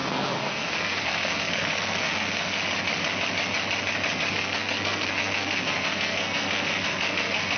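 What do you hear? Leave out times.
Pontiac big-block V8 drag-racing engine on an engine dyno, running through short open headers.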